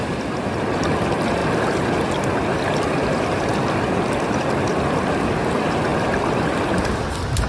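Steady rush of fast-flowing river rapids. Near the end, a few sharp crackles from a campfire.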